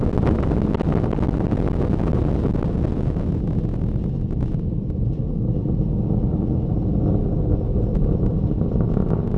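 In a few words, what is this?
rocket launch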